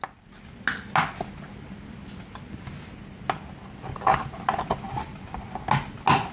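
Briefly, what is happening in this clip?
Hard 3D-printed plastic parts of a toothpick box being handled and pressed together: scattered light clicks and taps.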